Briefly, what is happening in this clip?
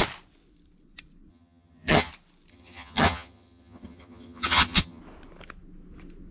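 Pistol shots fired one at a time in slow, unhurried fire.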